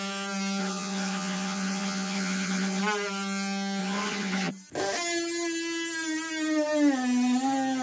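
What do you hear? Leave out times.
DeWalt cordless oscillating multi-tool buzzing steadily as its blade cuts through the boat's deck floor.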